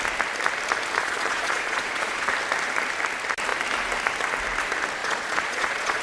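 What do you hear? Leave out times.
Audience applauding in a concert hall.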